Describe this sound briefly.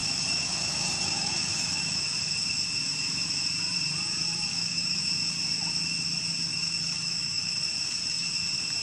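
Steady outdoor ambience: a constant high-pitched insect drone over a low steady rumble.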